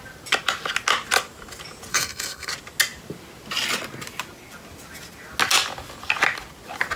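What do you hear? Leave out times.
Hands handling small plastic parts and wires on an RC truck chassis: irregular sharp clicks, taps and brief rustles.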